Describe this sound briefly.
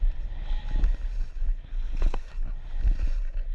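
Skis scraping and carving over snow, with wind buffeting the action camera's microphone in a heavy low rumble. The scraping swells and fades in rough pulses.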